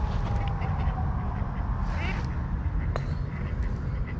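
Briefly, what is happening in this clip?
Wind rumbling on the microphone of a camera worn outdoors, with scattered bird calls over it.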